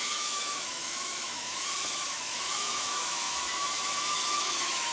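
BETAFPV Meteor75 Pro tiny whoop drone in flight: its small motors and ducted propellers make a faint whine, its pitch wavering up and down as the throttle changes.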